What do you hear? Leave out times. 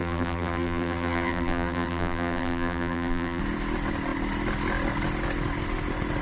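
Trials motorcycle engines running at low speed on a trail.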